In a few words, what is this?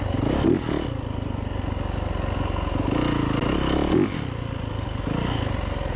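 dirt bike engine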